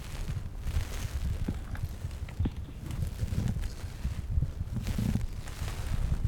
Sound effects > Natural elements and explosions
Spider web - stick - 1
Subject : Removing a spiderweb with a stick. Handheld Rode NT5 microphone with a WS8 Wind-cover. Date YMD : 2025 04 22 Location : Indoor inside a barn Gergueil France. Hardware : Tascam FR-AV2, Rode NT5 WS8 windcover. Weather : Processing : Trimmed and Normalized in Audacity. Maybe some Fade in/out.
Rode, FR-AV2, halloween, Tascam, spooky, NT5